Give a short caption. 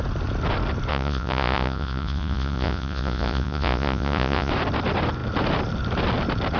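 Wind buffeting the microphone of a handlebar camera on a road bike at about 25 mph, over a steady rumble of tyres on rough asphalt. Frequent small knocks and rattles come from the bike over bumps in the road.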